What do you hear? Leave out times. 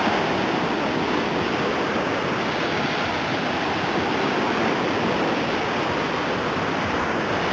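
Small sea waves breaking and washing up a sandy beach: a steady surf wash.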